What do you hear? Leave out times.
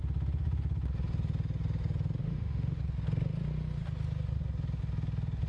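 Dirt bike engine running at low revs with small blips of throttle as the bike is worked over a rock step.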